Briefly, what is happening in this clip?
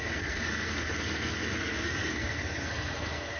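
A brand-new engine idling steadily.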